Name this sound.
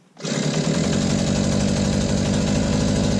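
small engine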